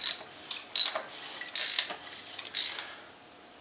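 Ratchet wrench clicking in four short bursts on its back-strokes as it turns a Honda CBR1000F inline-four's crankshaft by hand, bringing the pistons to top dead centre.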